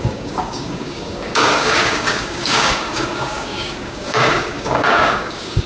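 Metal spoon and ladle clattering against a stainless steel sheet pan and bowl while roasted chicken bones are moved about: a sharp clank about one and a half seconds in, a lighter one after it, and two more close together near the end.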